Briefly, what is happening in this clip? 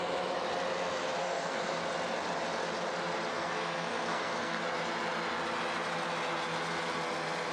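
Air-cooled Volkswagen flat-four engine noise of Formula Vee racing: a loud, unbroken engine drone held at racing speed, its pitch drifting only slightly.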